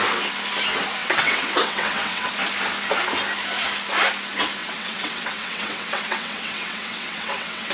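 Gravy sizzling in a hot pan while it is stirred to work out flour lumps, with a steady hiss and a spoon scraping and clicking against the pan now and then.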